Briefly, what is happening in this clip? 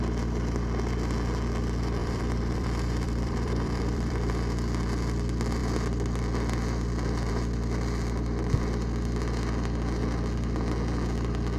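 Stick welding arc from a 5/32 E8010 cellulosic rod burning with a steady crackle and hiss.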